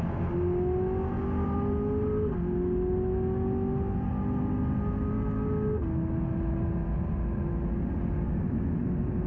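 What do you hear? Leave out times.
2019 Chevrolet Corvette ZR1's supercharged 6.2-litre V8 at full-throttle acceleration, heard from inside the cabin.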